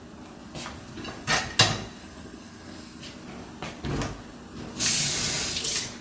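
A few light knocks and clunks of kitchen handling, the sharpest about one and a half seconds in, then about a second of steady hiss near the end.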